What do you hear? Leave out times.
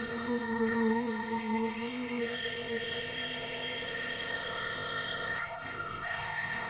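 CNC router's trim-router spindle running at speed dial 3 (about 12,000 RPM), milling MDF, with a steady high whine.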